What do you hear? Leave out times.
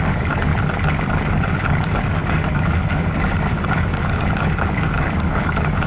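Tecnam P2002 Sierra's four-cylinder Rotax engine and propeller running steadily at low power, heard inside the cockpit as a constant drone.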